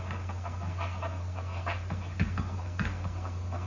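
Low steady electrical hum and hiss, with faint scattered scratches and ticks of a stylus writing on a pen tablet.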